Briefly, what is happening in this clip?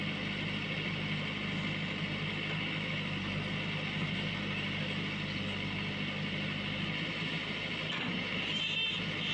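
JCB 3DX backhoe loader's diesel engine running steadily under load while the backhoe arm digs.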